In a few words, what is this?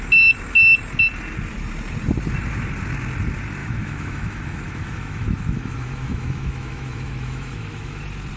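forklift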